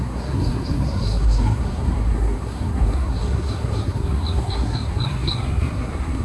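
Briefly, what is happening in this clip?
Muscovy ducklings peeping: many short, high chirps, often in quick runs, over a steady low rumble.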